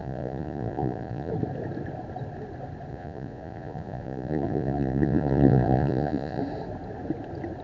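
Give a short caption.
Scuba diver breathing through a regulator underwater.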